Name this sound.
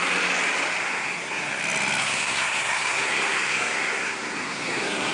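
tractor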